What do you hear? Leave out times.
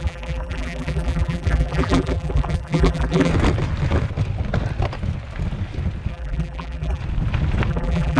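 Mountain bike riding a rough dirt and rock trail: wind buffeting the action camera's microphone as a steady low rumble, with frequent sharp clicks and knocks as the bike rattles over rocks and bumps.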